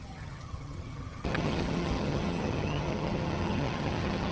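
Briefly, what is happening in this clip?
Steady engine and travel noise of a moving vehicle, in three stretches joined by abrupt cuts.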